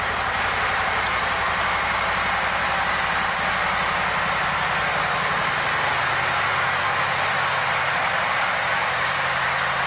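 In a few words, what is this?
motorcycle engine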